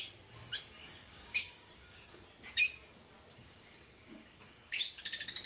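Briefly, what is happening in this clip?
Blue lovebirds giving short, shrill chirps, about a dozen at irregular spacing.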